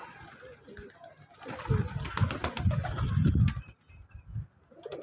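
Domestic pigeons cooing: low, throaty coos, loudest between about two and four seconds in, with a few short sharp clicks among them.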